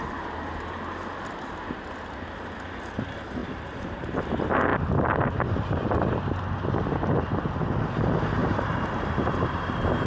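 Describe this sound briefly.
Street traffic noise.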